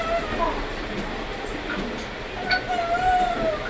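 Two faint, drawn-out high-pitched animal calls: one at the start and a longer one from a little under three seconds in.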